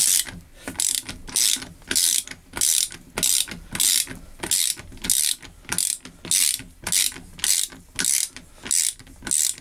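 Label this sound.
ratchet wrench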